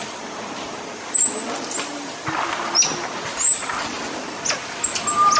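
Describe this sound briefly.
A troop of Bolivian squirrel monkeys giving many short, very high-pitched chirps and peeps while leaves and branches rustle as they leap through the canopy.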